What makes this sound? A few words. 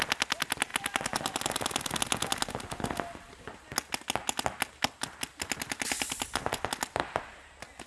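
paintball marker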